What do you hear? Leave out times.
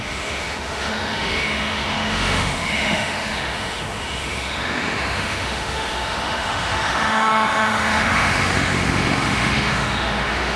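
Electric Compass Chronos 700 RC helicopter flying aerobatics at a low 1400 rpm headspeed: a steady whine of motor and rotor whose pitch sweeps up and down as it manoeuvres.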